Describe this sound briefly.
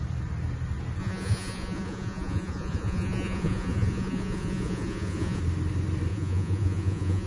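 Heavy-equipment diesel engine running steadily.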